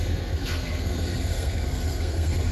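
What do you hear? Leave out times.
Union Pacific six-axle diesel-electric locomotives passing, their engines giving a loud, steady deep rumble.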